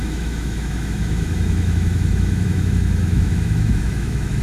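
Low, steady rumble of a vehicle engine and road noise while driving, cutting in and out abruptly.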